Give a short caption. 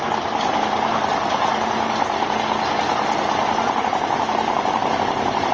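Supercharged engine of a blue Aston Martin-bodied drag car idling steadily on the drag strip's start line, loud and unchanging.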